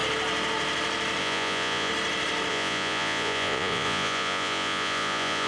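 Skid-steer loader's engine idling steadily.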